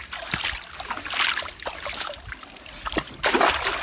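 River water splashing and sloshing in a few irregular bursts, the loudest a little before the end.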